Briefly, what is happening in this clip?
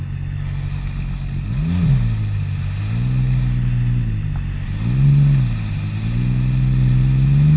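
Personal watercraft (jet ski) engine blipped up and down in four short revs.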